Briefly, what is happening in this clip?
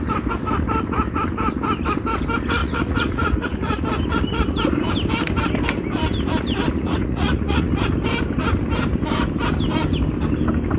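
Chickens sparring.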